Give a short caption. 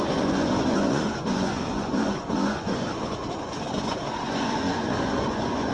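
Enduro dirt bike engine running under constant throttle changes, the revs rising and falling as it picks its way over rock, with the occasional knock from the bike.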